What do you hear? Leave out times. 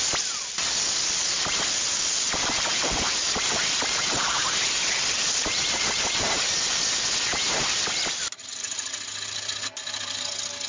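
Angle grinder cutting a small piece of brass plate held in a vise.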